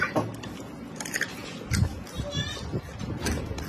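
Close-miked eating sounds: biting and chewing food, with many short wet mouth clicks and a louder low burst about two seconds in.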